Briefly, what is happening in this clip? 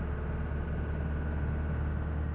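Cab interior of an old bullnose Ford pickup under way: the engine drones steadily under road and tyre noise.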